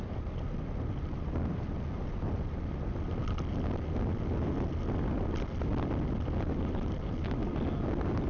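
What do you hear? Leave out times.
Steady, loud wind buffeting on an action camera's microphone while riding a moving vehicle along a road, with vehicle and road noise rumbling underneath.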